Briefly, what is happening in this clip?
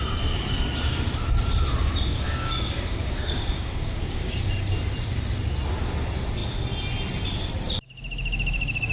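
Outdoor ambience: many birds chirping and calling over a steady low rumble.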